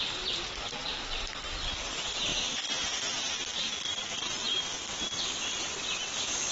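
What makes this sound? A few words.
ambience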